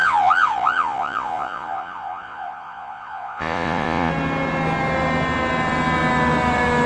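A Chevrolet Tahoe fire command vehicle's siren on a fast yelp, about three sweeps a second, fading away. About three and a half seconds in it cuts suddenly to a louder fire truck siren sliding slowly down in pitch, with a low steady hum underneath.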